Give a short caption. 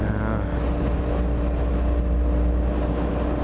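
Hawk 250 motorcycle engine running at a steady cruise, with heavy wind rumble on the microphone.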